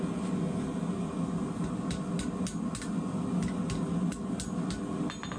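Hand hammer striking a red-hot square steel bar on an anvil to straighten it after twisting. The blows start about one and a half seconds in and come at roughly three a second, over a steady low hum.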